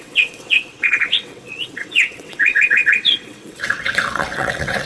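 Small bird chirping: a quick series of short chirps and brief rising notes for about three seconds, then a softer, steadier hiss-like sound takes over near the end.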